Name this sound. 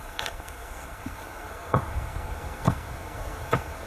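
wooden stake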